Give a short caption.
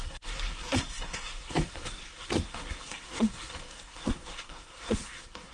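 A hand digging tool striking and scraping into earth and roots. The strokes are uneven.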